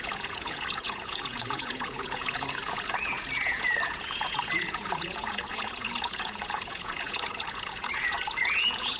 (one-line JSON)
{"title": "Нагірна вул., Вінниця, Вінницька область, Україна - Alley12,7sound14stream", "date": "2020-06-27 13:40:00", "description": "Ukraine / Vinnytsia / project Alley 12,7 / sound #14 / stream", "latitude": "49.21", "longitude": "28.46", "altitude": "246", "timezone": "Europe/Kiev"}